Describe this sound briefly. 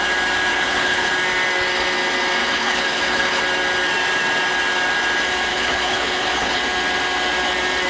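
iRobot Roomba 780 robot vacuum running on carpet: a steady motor and brush whir with several high whining tones held throughout.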